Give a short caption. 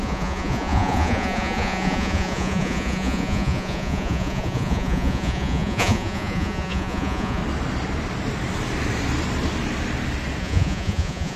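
Road traffic running steadily with a low rumble.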